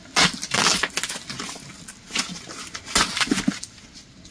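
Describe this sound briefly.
Tissue-paper stuffing crinkling and rustling in short bursts as it is handled and pulled from a handbag.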